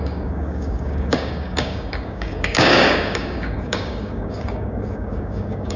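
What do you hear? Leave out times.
Scattered clicks and crackles of vinyl wrap film being handled and tucked around a car door edge.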